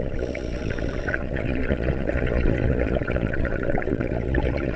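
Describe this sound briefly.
Muffled underwater sound of scuba diving.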